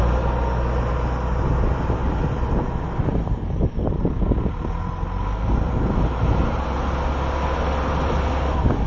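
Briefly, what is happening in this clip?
John Deere 310SE backhoe's diesel engine running while the machine backfills the trench with its buckets.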